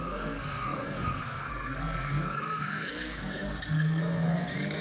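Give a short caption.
A 1986 coupe doing donuts: its rear tyres squeal continuously while the engine revs in repeated rising and falling surges.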